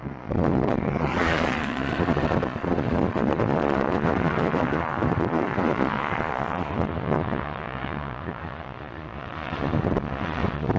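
Airbus A321's two CFM56-5B jet engines running loudly as the airliner rolls out after touchdown. The noise rises sharply about half a second in, eases a little later on, then swells again near the end as the aircraft passes.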